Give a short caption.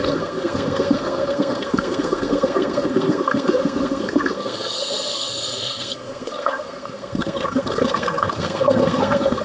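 Scuba regulator breathing underwater.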